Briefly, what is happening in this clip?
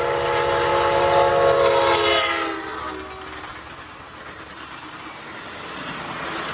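Amtrak Piedmont passenger locomotive approaching and sounding its multi-note air horn, with the diesel engine rumbling underneath.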